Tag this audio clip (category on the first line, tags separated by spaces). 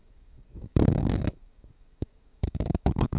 Sound effects > Objects / House appliances
Dare2025-09 Dare2025-Friction file filing-nail friction metal Nail-file rubbing